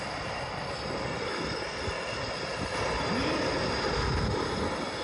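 Steady rushing noise of a portable gas burner heating a pot of boiling ramyeon broth, with a few low bumps about four seconds in.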